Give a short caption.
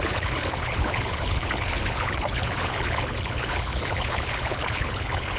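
Steady trickling and splashing of water in a koi pond.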